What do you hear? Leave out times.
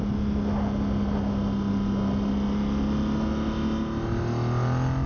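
Triumph Trident T160's three-cylinder engine heard from on board at speed, its note rising and falling with the throttle through the corners.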